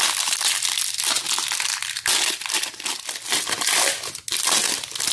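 Clear plastic wrapper on a stack of trading cards crinkling and tearing as it is pulled off by hand, a dense run of crackles.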